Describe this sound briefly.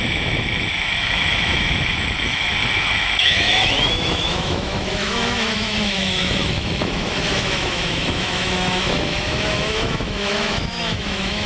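DJI Phantom quadcopter's motors and propellers, heard close from its own camera.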